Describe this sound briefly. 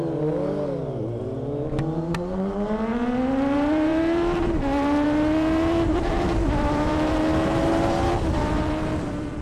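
Sport motorcycle engine pulling hard under acceleration.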